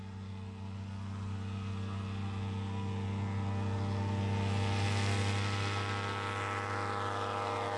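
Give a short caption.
Quicksilver Sport II ultralight's two-stroke engine and pusher propeller running at high power.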